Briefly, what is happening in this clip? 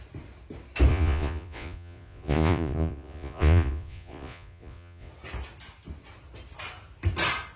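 Irregular thumps, knocks and scrapes of a person clambering in under a garage door and moving about among furniture.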